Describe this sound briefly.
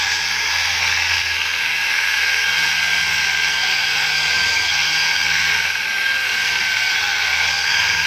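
Electric rotary car polisher with a wool pad running at steady speed on car paint, a high steady whine over a low hum, during the coarse compounding cut to take out scratches.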